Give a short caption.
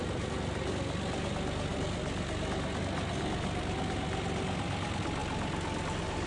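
Small farm tractor's engine running steadily, with a thin whine that slowly rises in pitch.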